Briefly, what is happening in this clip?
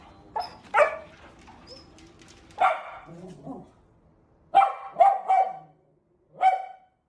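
Dog barking in short, separate barks.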